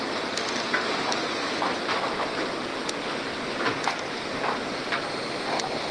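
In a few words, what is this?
river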